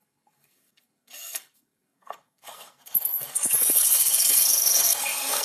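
A few light handling knocks, then a power drill starts about three seconds in. It bores a pocket hole into a board through a homemade pocket-hole jig's angled guide and keeps running steadily.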